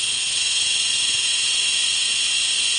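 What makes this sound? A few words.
RC helicopter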